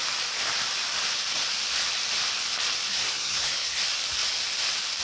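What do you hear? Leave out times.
Minced meat, onion and rice sizzling in a frying pan, with scattered clicks and taps as corn and pomegranate seeds drop in and a wooden spoon stirs the mix.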